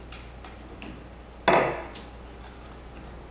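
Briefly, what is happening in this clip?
Handling noise from hands working a plastic zip tie and thin wires on a rod.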